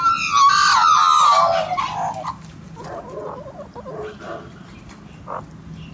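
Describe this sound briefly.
Australian magpies and chickens calling together.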